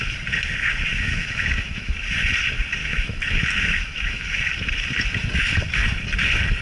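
Skis sliding and scraping over hard snow, a steady hiss that swells and fades with the turns, with wind rumbling on the camera microphone.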